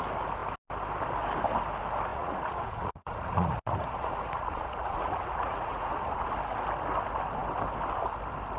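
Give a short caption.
Steady outdoor background hiss picked up by a bush webcam's microphone, broken by several brief dropouts in the audio.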